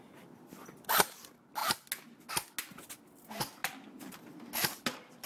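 Colt M4 airsoft rifle firing about eight single shots, sharp separate cracks starting about a second in and coming a little under a second apart.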